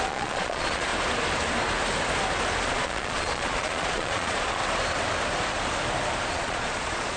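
Steady rushing of a fast-flowing, muddy river running high after heavy rains.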